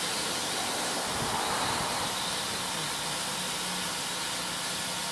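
Steady outdoor background hiss with a faint low hum, and a soft bit of handling noise about one and a half seconds in.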